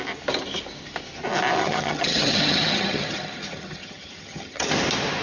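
Plastic clicks and rustling as a wiring-harness connector and its plastic retaining pin are worked loose from a RAV4's plastic rear bumper cover. There is a sharp click about two seconds in, with a longer rustle around it, and two more clicks near the end.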